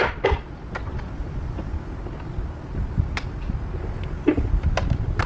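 Scattered sharp knocks and taps of hand-tool work on the house wall, about a dozen at uneven spacing, over a low steady rumble.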